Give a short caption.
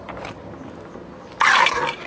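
Metal spoon clinking and scraping against a metal pan and serving tray as tomato sauce is spooned out and spread over flatbread.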